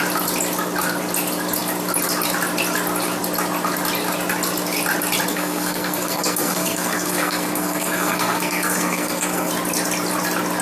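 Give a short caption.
Water in an aquarium tank dripping and trickling in fine, irregular drips, over a steady low hum.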